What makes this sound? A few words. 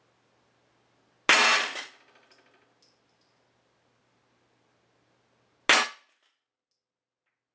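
rifle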